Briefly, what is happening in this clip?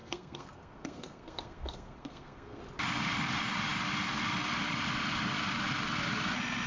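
Metal spoon scraping and clinking against a steel wok as meat fries and sizzles, in several short cuts.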